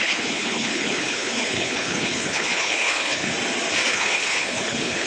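Bat-buffing machine running: a cloth buffing wheel spinning on its motor-driven shaft with the English willow blade of a cricket bat pressed against it, giving a steady whirring hiss that swells a little a few times as the blade is worked on the wheel. This is the final buffing stage that puts the shine on the finished bat.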